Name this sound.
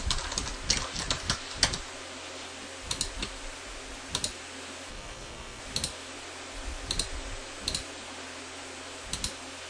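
keyboard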